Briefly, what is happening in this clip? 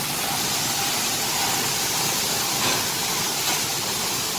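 Flour-mill grain machinery running with grain pouring through it: a loud, steady rushing noise.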